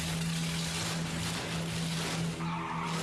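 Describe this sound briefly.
A vehicle engine runs with a steady low hum under tyre skidding and whooshing noise.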